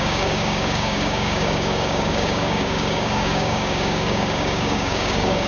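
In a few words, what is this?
snowblower engine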